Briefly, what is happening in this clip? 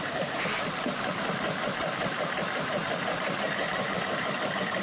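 Homemade solenoid model engine running quietly.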